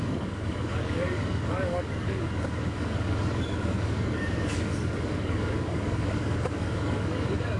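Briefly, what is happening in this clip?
Heavy military vehicle engines running.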